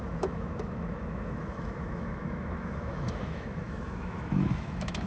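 Steady low rumble of an idling truck engine, with a few faint clicks and a short low thump near the end.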